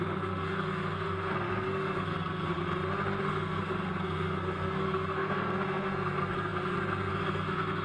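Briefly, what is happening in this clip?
DJI Phantom 1 quadcopter's motors and propellers running, a steady multi-tone drone heard close up from the camera it carries, with wind rumbling on the microphone.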